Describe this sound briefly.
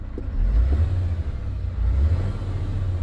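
MAN TGL 12.250 truck's six-cylinder diesel engine, heard from inside the cab, idling in neutral and revved up several times.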